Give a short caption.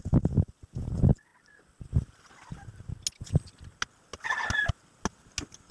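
Wet mud squelching and sloshing as a hand tool is worked into the waterlogged bottom of a dug foundation pit, in irregular bursts mixed with scattered knocks and scrapes.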